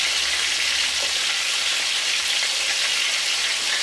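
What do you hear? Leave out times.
Fish frying in bubbling oil in an electric pan.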